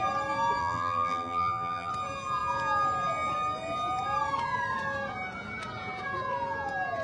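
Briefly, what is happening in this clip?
Emergency vehicle siren wailing.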